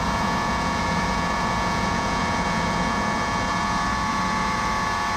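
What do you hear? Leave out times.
Truck-mounted carpet-cleaning machine running steadily with its high-pressure pump engaged, set to about 1500 rpm: an even hum with a few held tones.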